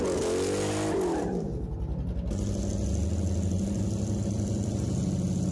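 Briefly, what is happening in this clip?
Car engines revving and accelerating, the engine pitch rising and falling.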